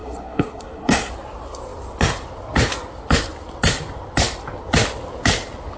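A hand tool striking wood in a steady rhythm: about a dozen sharp blows, most roughly half a second apart, starting about a second in.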